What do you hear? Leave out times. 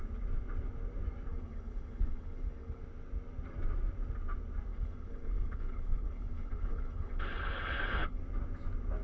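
Cat 323 tracked excavator's diesel engine and hydraulics working steadily, heard from inside the cab, as the bucket digs in blasted rock.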